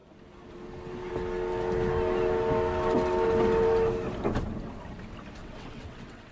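A ship's horn sounds one steady chord of several tones for about three and a half seconds over a rumbling wash of noise. The noise swells and then fades away after about seven seconds.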